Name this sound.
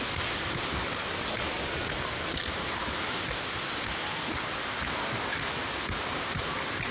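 footsteps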